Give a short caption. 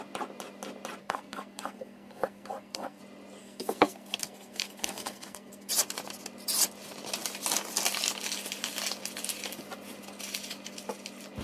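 Small Victorinox pocketknife blade being stropped on a wooden paddle strop loaded with polishing paste to finish a dulled edge.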